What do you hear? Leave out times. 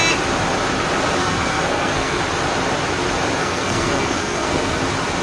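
Steady running noise of a train on the rails, travelling alongside a long freight train of hopper wagons.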